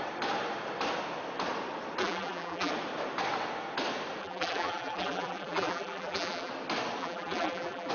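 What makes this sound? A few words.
forging hammer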